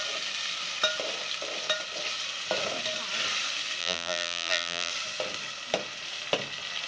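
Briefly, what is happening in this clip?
Onions and tomatoes sizzling in mustard oil in an aluminium pot, stirred with a metal slotted spoon that knocks and scrapes against the pot at irregular intervals. The tomatoes are cooking down in the oil to soften for the masala base.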